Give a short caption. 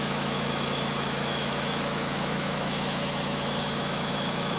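Wood-Mizer portable band sawmill running steadily, its band blade cutting lengthwise through a maple log.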